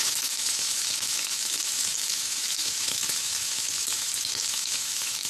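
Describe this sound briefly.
Bacon strips frying in a grill pan: a steady high sizzle dotted with many small crackling pops of spitting fat.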